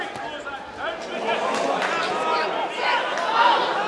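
Several men's voices shouting and calling at a football match, overlapping one another.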